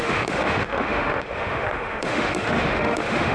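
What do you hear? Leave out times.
A firework cake firing shot after shot.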